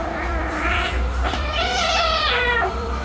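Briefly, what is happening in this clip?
Cat yowling while play-fighting with another cat: two long drawn-out wailing meows.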